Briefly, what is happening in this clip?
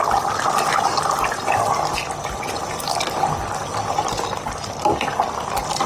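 Pot of soup simmering on a gas stove and being stirred with a plastic ladle, a steady wet bubbling and stirring sound with small clicks.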